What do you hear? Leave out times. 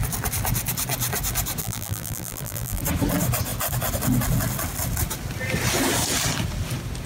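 Flat paintbrush scrubbing over cotton fabric stretched taut in a wooden embroidery hoop, in faint, rapid rubbing strokes with short pauses: paint being blended in to deepen the shading.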